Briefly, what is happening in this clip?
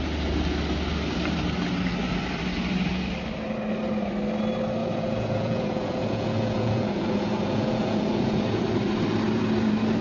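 Diesel engines of loaded Mitsubishi Fuso Colt Diesel trucks running under load as they work through mud on a slippery climb.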